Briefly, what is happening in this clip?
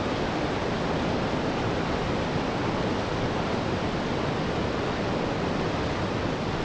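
Rushing white water of a river's falls and rapids pouring over a low weir, a loud, steady rush; the river is running high and fast after heavy rain.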